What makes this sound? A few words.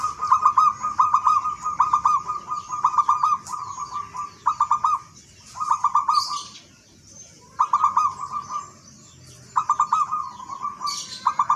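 dove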